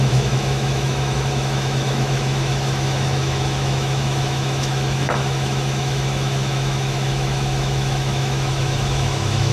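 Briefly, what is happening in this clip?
A steady low machine hum with a few light clicks.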